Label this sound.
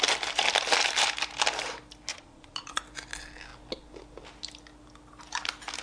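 candy wrapper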